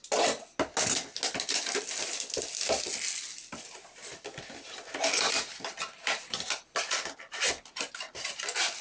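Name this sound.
foil wrapper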